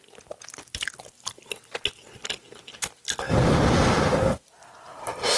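Close-miked eating of cheesy instant ramen: soft wet chewing clicks and noodle sounds, then a loud rush lasting about a second, about three and a half seconds in. Near the end comes a slurp as the noodles are drawn into the mouth.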